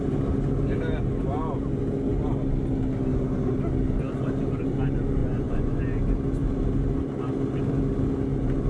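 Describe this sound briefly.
Engine of an off-road vehicle running at a steady drone, heard from inside the cab while driving a rough dirt track.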